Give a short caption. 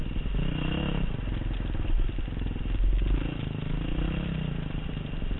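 Dirt bike engine heard from the rider's own machine, revving up and down with the throttle as it rides a rough trail. The pitch rises and falls repeatedly.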